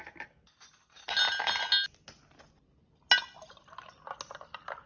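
Plastic zip-top bag crinkling as a sandwich is taken out. About three seconds in comes a sharp click as a plastic bottle cap is twisted off, then juice pours and splashes into an enamel metal mug.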